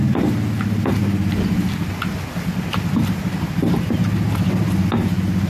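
A pestle crushing chopped tomatoes in a stone mortar, with irregular sharp knocks of the pestle against the stone about once a second, over a steady low drone.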